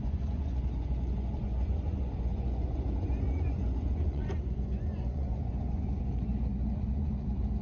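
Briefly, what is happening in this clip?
Camaro ZL-1 tribute's 427 big-block V8 idling steadily, heard close at the tailpipes.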